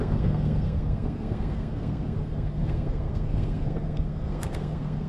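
Wind blowing on the microphone aboard a fishing boat, over a steady low hum, with two faint ticks about three-quarters of the way through.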